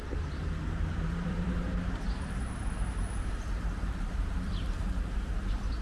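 City street ambience dominated by car traffic: a steady low rumble of passing vehicles.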